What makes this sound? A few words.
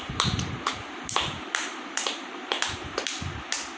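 clicks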